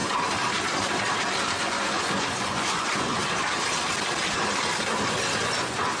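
Jet engines of a large air tanker passing low overhead: a steady, loud rushing noise.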